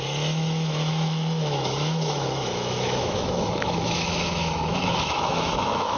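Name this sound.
car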